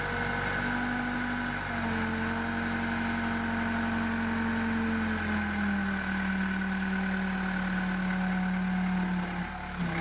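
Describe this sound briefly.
Hyster H155XL 10,000 lb forklift's engine running, its speed stepping up and down several times as the truck is driven and the mast raises and lowers the forks, with a steady high whine over it.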